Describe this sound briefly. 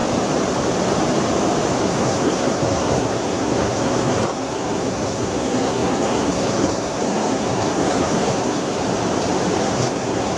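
A river rushing in a rocky canyon, a steady, even noise of flowing water.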